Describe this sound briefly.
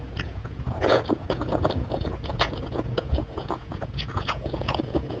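Close-miked eating sounds of chicken soto with glass noodles: chewing, biting and crunching, noodle slurps, and the click of fork and spoon in the bowl. Three louder bursts stand out.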